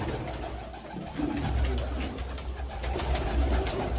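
Domestic pigeons cooing in a loft, several low, rolling coos overlapping, over a low background rumble.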